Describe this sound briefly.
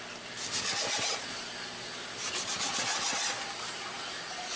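A kitchen knife sawing back and forth through raw bacon strips, the blade scraping on a plastic cutting board.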